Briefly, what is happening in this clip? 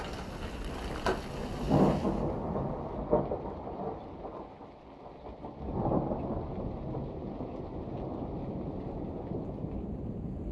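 Thunderstorm sounds in an ambient soundscape: rolling thunder rumbles over steady rain.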